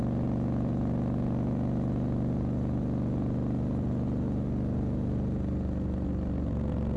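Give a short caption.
Triumph Scrambler 1200 XC's 1200 cc parallel-twin engine running under way.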